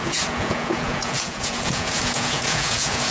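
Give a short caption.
A wire whisk scraping and stirring dry flour in a ceramic bowl.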